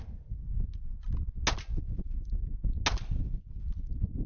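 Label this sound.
pistol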